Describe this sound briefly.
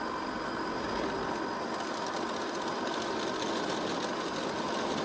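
Bench drill press motor running steadily while its bit drills into a piece of white plastic.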